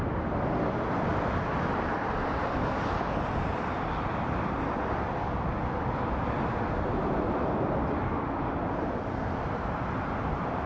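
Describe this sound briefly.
Steady motorway traffic noise from lorries and cars driving past.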